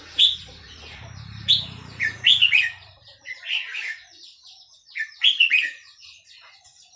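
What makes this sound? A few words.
bulbul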